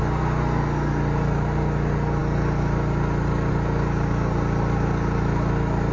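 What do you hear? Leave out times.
The 13-horsepower engine of a high-pressure sewer jetter runs steadily, driving the pump during a nozzle test.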